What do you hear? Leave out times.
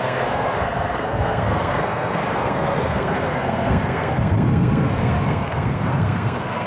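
A pair of helicopters flying a display, their rotor and turbine noise loud and continuous.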